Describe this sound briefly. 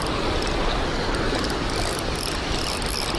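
Spinning reel being cranked, its gears whirring in spells, over a steady rushing wash of sea water.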